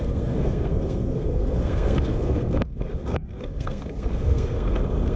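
Wind buffeting the camera microphone with a heavy low rumble, dipping briefly about two and a half seconds in.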